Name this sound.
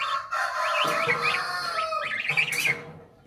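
rooster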